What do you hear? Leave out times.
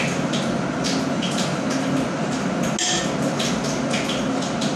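Steel spoon clinking and scraping against a steel bowl as keema filling is spooned into samosa wrappers, a few light scattered clicks over a steady background hum.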